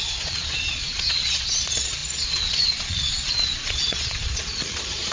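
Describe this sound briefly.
Small birds chirping in many short, high calls, with scattered drops of rain pattering and a low background rumble.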